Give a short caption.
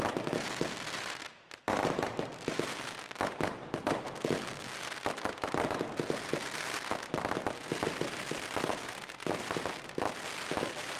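Consumer fireworks firing a dense, continuous barrage of launches, bangs and crackling bursts overhead.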